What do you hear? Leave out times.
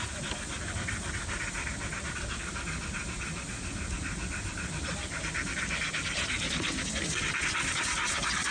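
German Shepherd puppy panting hard and fast, the sign of a dog worn out from play.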